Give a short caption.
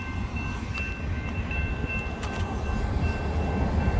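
Cars of a double-stack intermodal freight train rolling away on the rails: a steady rumble of wheels on track, with a steady high-pitched ringing over it.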